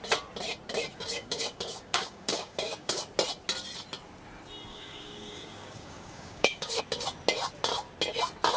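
Metal ladle clanging and scraping against a wok while fried rice is stirred and tossed, about three strikes a second. The strikes come in two runs with a pause of about two seconds between them.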